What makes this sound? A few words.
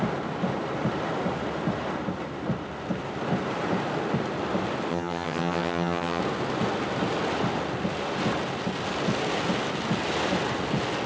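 rain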